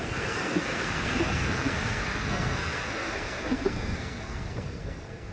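Small ocean waves breaking and washing up a sandy beach: a steady hiss of surf that swells a little and then eases off.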